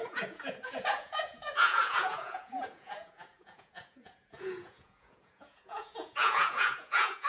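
People laughing in bursts: a burst at the start, another about one and a half seconds in, and a longer one near the end, with a quieter stretch in the middle.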